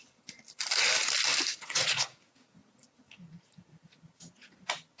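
Upper Deck hockey card pack's foil wrapper crinkling as it is torn open, for about a second and a half. A couple of short clicks follow near the end as the cards are handled.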